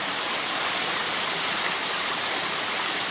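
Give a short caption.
Steady rush of running water.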